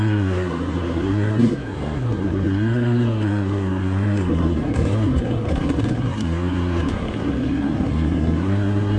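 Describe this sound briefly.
2019 Husqvarna TE 300i two-stroke enduro motorcycle engine under way, revving up and down over and over as the throttle is worked, with a few sharp knocks from the bike.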